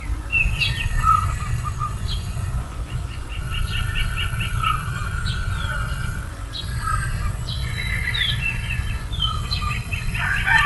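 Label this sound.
rooster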